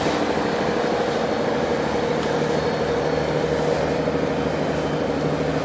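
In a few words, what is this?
ship engine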